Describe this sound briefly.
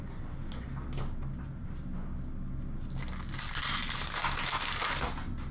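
A trading-card pack wrapper being torn open and crinkled.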